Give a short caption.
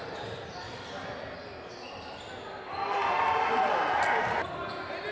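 A basketball bouncing on a hardwood gym floor as it is dribbled, under voices calling out, all echoing in a large gym.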